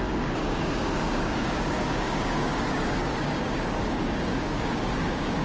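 Whitewater rushing below a spillway: a steady, unbroken rush of water noise.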